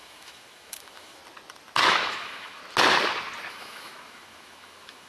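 Two shotgun shots about a second apart, each a sharp crack followed by a long echoing tail that fades over a second or so.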